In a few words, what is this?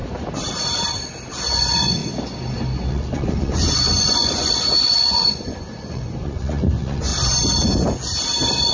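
train wheels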